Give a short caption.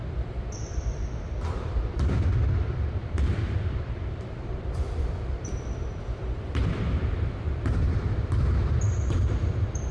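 Basketball bouncing on a hardwood gym floor, each hit echoing around the large gym, with short high squeaks in between.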